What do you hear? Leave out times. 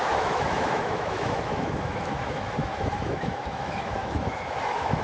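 Class 66 diesel freight locomotive passing at speed.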